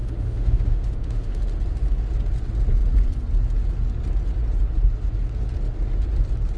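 Steady low rumble of road, tyre and engine noise heard inside a 2018 Toyota Highlander's cabin while it drives at about 30 mph on a wet road.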